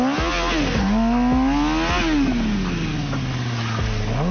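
Small stunt motorcycle's engine revving as the bike is slid round: the pitch climbs twice, peaks about two seconds in, then falls away slowly, with a short blip near the end. A hiss of tyre scrubbing on asphalt runs under the engine.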